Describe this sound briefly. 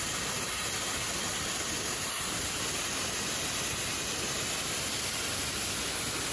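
Steam hissing from the open cylinder drain cocks of Flying Scotsman, an LNER A3 Pacific steam locomotive.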